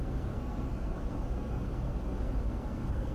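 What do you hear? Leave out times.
Steady low rumble of a vehicle driving at road speed: tyre and engine noise with no clear changes.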